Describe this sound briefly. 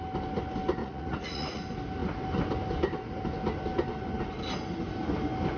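A former JR 205-series electric commuter train passing close by: the steady rumble and clatter of its wheels on the rails, under a steady whine. Several brief high-pitched wheel squeals come through as the cars go by.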